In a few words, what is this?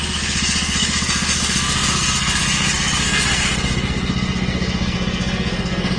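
lawn tractor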